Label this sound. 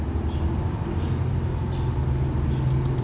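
computer mouse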